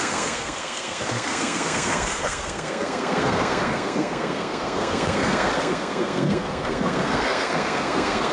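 River water rushing and splashing around an inflatable raft heading into a rapid, growing louder about three and a half seconds in, with wind buffeting the camera microphone.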